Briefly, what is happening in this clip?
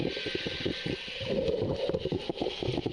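Underwater sound picked up through a camera's waterproof housing: water gurgling and swishing, with many irregular knocks and clicks, as a crowd of fish feeds on bread around the camera.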